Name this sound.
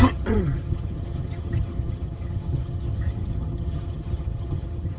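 belch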